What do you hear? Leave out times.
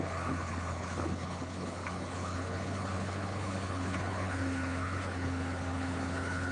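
Wheel loader's diesel engine running hard as the bucket pushes into a sand pile and lifts: a steady low drone.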